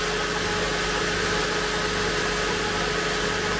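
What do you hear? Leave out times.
Spindle sander running steadily, its sanding drum spinning against a pine workpiece held to it, a constant motor hum and whir.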